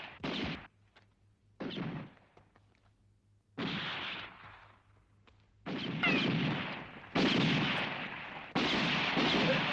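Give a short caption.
Movie-soundtrack gunfire.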